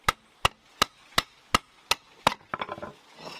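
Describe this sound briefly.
Hand hammer forging a red-hot iron pan blank on a stump anvil.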